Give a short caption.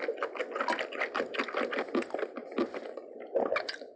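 Close-miked chewing of cooked octopus and seasoned loach.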